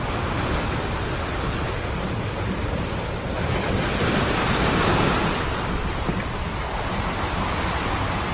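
Ocean waves breaking on a rocky beach: a steady wash of surf, with one wave surging louder about three and a half seconds in and then falling back.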